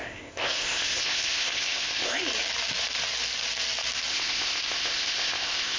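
Flour-dredged dandelion flowers frying in the hot oil of an electric deep fryer. A loud, dense sizzle starts suddenly about half a second in, as the basket goes into the oil, and then carries on steadily.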